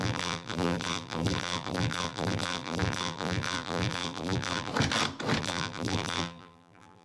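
Pampered Chef manual food processor worked with quick repeated pulls of its cord, each pull spinning the blades through onion chunks, about three to four strokes a second. It stops about six and a half seconds in.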